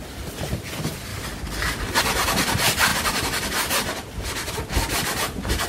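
Cloth rubbing across a painted canvas, wiping the paint: quiet at first, then a quick run of scratchy rubbing strokes from about two seconds in, followed by a few separate strokes.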